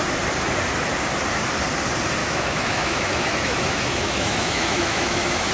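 Waterfall, several streams of water plunging from a cliff into a pool, making a steady, even rush.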